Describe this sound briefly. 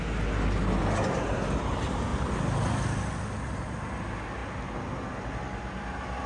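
A motor vehicle passing close by.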